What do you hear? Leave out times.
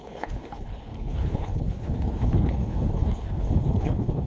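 Mountain bike rolling fast down a dirt single track, with wind buffeting the action camera's microphone and the knobby tyres running over the ground.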